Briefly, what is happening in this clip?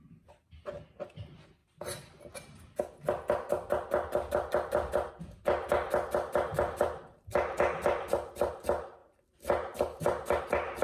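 Kitchen knife rapidly cutting raw potato slices into thin strips on a plastic cutting board. It starts with a few scattered taps.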